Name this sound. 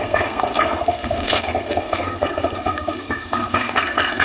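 tractor engine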